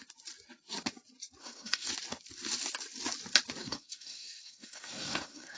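Cardboard shipping box and its packing tape being torn, picked and scraped open without a proper box cutter: irregular ripping, scratching and crinkling with small knocks.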